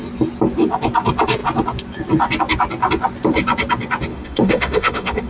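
Scratch-off lottery ticket being scratched: quick bursts of short scraping strokes, several a second, with brief pauses between bursts.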